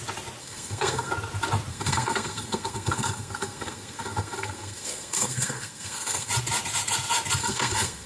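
Bristle brush scrubbing the solder side of a circuit board wet with isopropyl alcohol, cleaning off flux around the desoldered pads. It makes an irregular scratchy brushing with a few sharp ticks, the sharpest near the end.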